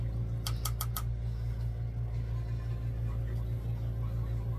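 Steady low machine hum, with four quick sharp clicks about half a second in.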